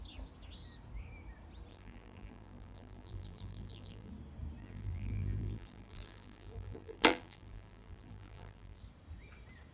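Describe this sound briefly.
Liquid splashing and dripping back into a plastic tub as a rusty kerosene stove part is lifted out of its soaking bath.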